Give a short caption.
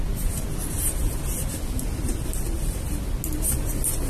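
Knitting needles working stitches along a row: quick, irregular light ticks and slides of the needles.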